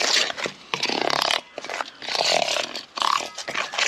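A metal spoon scraping and stirring dry ground spice mix against the sides of a stainless steel bowl, in a string of rough, grating strokes.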